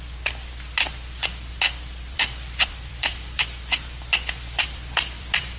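A run of short, sharp taps or clicks, about two or three a second and slightly uneven in spacing.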